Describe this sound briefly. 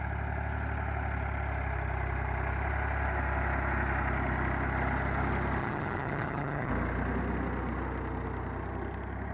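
Ford 3000 tractor's three-cylinder engine running steadily while pulling a spring-tine cultivator through soil.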